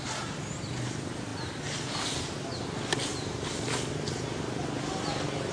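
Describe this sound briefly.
Forest ambience.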